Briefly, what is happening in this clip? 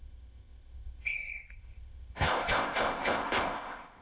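A shot timer gives one short beep to start the string.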